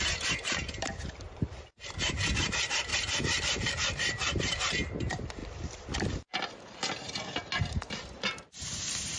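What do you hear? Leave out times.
Hand folding bow saw cutting through a dead branch for firewood, in quick back-and-forth strokes of the blade through the wood.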